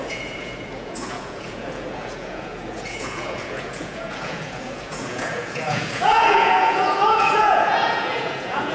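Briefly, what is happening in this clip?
Fencing footwork on a piste in a large echoing hall.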